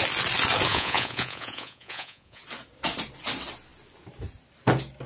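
Clear plastic bag crinkling as a folded T-shirt is pulled out of it: a dense rustle for the first second or so, then a few short, softer rustles.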